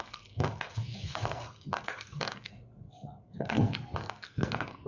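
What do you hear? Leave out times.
Uncooked rice grains being crunched between the teeth.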